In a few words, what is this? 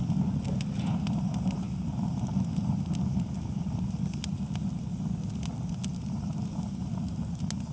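rooster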